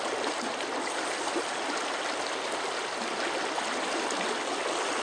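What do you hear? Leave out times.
Shallow river running over a gravel and stone bed: a steady rush of flowing water.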